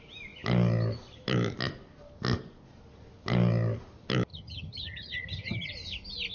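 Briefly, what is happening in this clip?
Wild boar grunting, a series of short low grunts.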